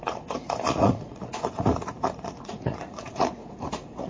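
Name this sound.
oyster shell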